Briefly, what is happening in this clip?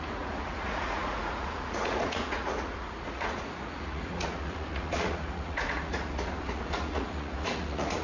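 Irregular clicks, knocks and rattles of the metal and plastic parts inside a BMW E39 car door as hands work at freeing the door latch and lock cylinder. A low steady hum runs underneath.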